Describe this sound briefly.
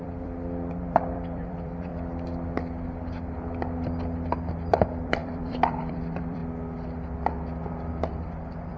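Pickleball paddles striking a hard plastic pickleball: sharp pops at irregular intervals through rallies, some loud and close, others fainter. A steady low hum and faint voices run underneath.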